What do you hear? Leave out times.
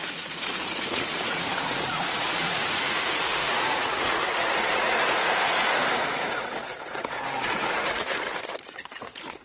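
Dry poultry feed pouring from a bag into the plastic fill tube of a chicken feeder.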